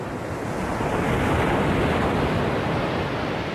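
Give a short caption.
Ocean surf.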